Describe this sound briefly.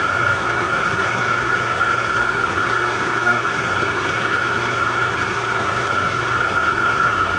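Paramotor engine and propeller running steadily in flight, heard from the pilot's harness.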